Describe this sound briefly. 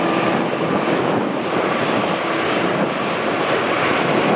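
Jet airliner engines running loud.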